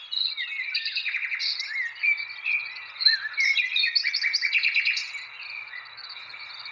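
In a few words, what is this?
bird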